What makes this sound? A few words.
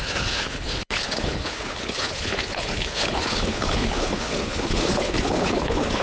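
wind noise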